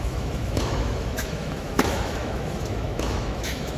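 Tennis ball struck with a racquet in a baseline rally on a hard court. One sharp crack about halfway through comes from the near player's groundstroke, with fainter pops of the ball bouncing and of the far player's returns before and after it.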